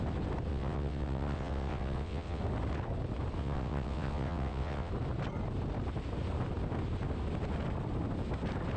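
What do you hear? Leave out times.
Peterbilt 362 cabover semi truck under way, its Caterpillar diesel giving a steady low drone under road noise, with heavy wind buffeting the microphone.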